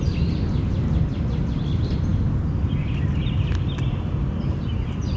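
Backyard outdoor ambience: a steady low rumble, with faint bird chirps and calls scattered through it.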